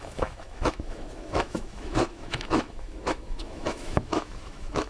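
Mouthfuls of shaved ice crunched between the teeth close to a clip-on microphone, in quick short crunches about two a second.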